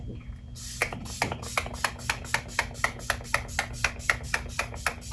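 Rapid pumps of a NYX Bare With Me setting spray bottle misting the face, about five quick spritzes a second, starting about half a second in.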